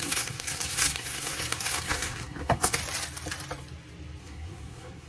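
Crinkling and rustling of disposable plastic gloves as hands pull apart and handle boiled cabbage leaves: a dense run of small crackles that dies down after about four seconds.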